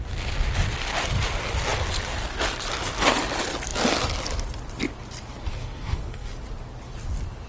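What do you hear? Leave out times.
Bagged ice cubes poured from plastic bags into a water-filled tub, a rushing clatter and splash.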